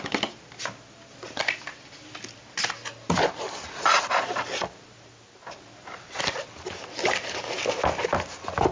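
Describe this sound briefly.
Unboxing handling noise.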